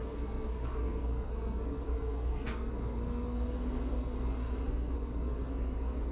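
HermeLijn tram running slowly, heard from inside the cab: a steady low rolling rumble with an electric motor hum and a thin high whine. There is a single short click about two and a half seconds in.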